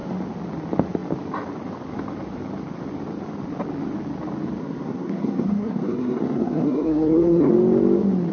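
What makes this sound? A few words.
vehicle engine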